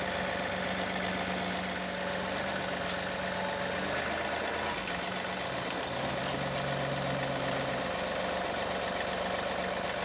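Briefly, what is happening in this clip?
John Deere 2038R compact tractor's three-cylinder diesel running while the tractor is manoeuvred under its backhoe attachment.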